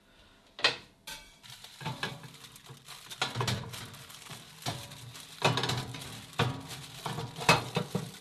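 A foil-wrapped pizza being slid out of an oven onto a ceramic plate with a metal pizza server: scraping and crinkling of the aluminium foil, with irregular clinks of metal on the oven rack and plate. A sharp clack comes about half a second in.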